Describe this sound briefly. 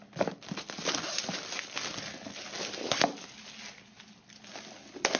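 Thin clear plastic shrink-wrap being pulled and peeled off a cardboard box, crinkling and crackling irregularly.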